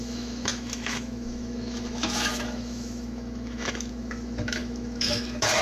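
Plastic cling wrap crinkling and rustling as a wrapped loaf tray is handled, with scattered small clicks and a louder burst of handling noise near the end. A steady low hum runs underneath.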